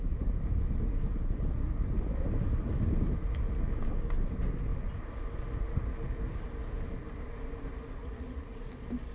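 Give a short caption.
Street noise heard from a moving bicycle.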